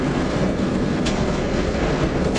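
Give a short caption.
Manx Electric Railway electric tramcar running along the track, heard from on board: a continuous rumble of wheels on rails with a steady motor hum and scattered clicks.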